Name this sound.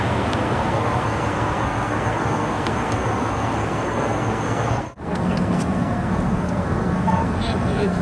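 gas flare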